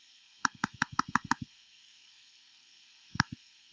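Computer mouse button clicking: a quick run of about six clicks half a second in, then a few more clicks near the end.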